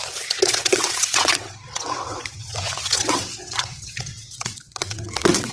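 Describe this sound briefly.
Hands squeezing and crumbling soaked red dirt lumps in a plastic basin of water.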